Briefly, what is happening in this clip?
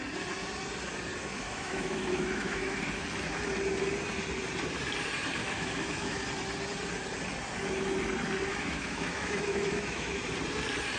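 Lego Power Functions toy train running laps on plastic track: a steady small electric motor hum that rises and falls slightly in level.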